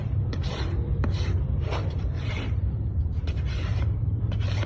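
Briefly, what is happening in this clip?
Farrier's hoof rasp filing a horse's hoof wall where it meets the aluminum shoe.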